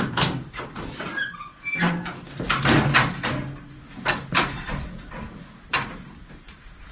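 Irregular knocks and metallic clanks from a steel sheep handling crate as a sheep shifts inside it and is worked on.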